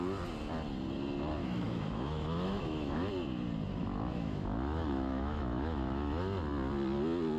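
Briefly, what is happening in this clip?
Yamaha YZ motocross bike engine heard from on board, revving up and falling back over and over as the rider works the throttle and shifts through a lap.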